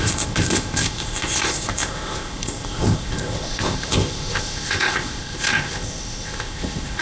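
Irregular light clicks and taps of a router's circuit board and plastic case being handled and worked loose, with a few sharper clicks about four and a half, five and a half and six and a half seconds in.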